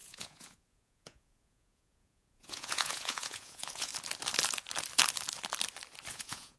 Plastic bag crinkle and crumple
A hand being put into a thick plastic bag.
bag, crinkle, crumple, crumpling, plastic, plastic-bag